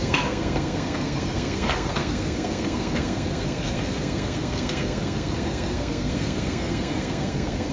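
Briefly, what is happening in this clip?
Compressed air hissing out of a red air hose into the diffusion pump's cooling-water fitting, blowing out the water jacket.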